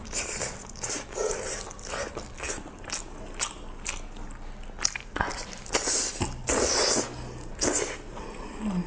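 Close-miked eating sounds of biting and chewing chili-coated roast lamb leg meat: wet mouth sounds with many short clicks and smacks.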